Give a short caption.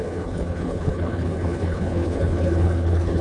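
Motorboat engine running steadily at a constant drone.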